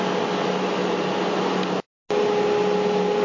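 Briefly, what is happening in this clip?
DWC5100 4×8 ft CNC router running, its spindle cutting a sheet with steady machine noise and a constant hum.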